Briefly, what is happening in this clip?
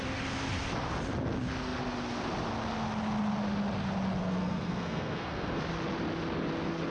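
Kawasaki ZX-10R sport bike's inline-four engine running under riding load, its pitch rising and falling with the throttle and dropping sharply a few times, over a steady rush of wind noise.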